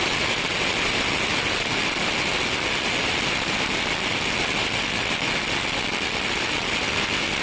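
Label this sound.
fountain firework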